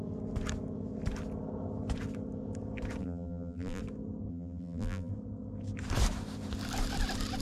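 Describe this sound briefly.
A steady low hum from the boat.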